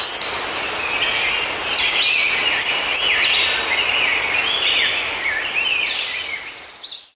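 Small birds chirping and whistling over a steady outdoor hiss of park ambience; it all stops shortly before the end.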